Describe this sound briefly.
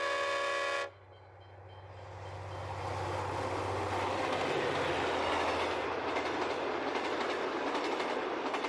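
Diesel locomotive approaching, its engine note growing steadily louder.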